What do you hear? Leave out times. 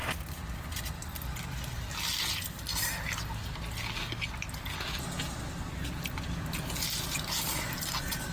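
Steady low rumble of a car heard inside its cabin, with scattered crunchy bites of fried chicken and crinkles of wrapper paper.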